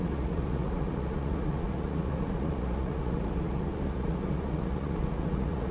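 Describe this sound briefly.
Iveco Crossway LE bus engine idling steadily while the bus stands at a stop, a low, even rumble with a steady hum over it.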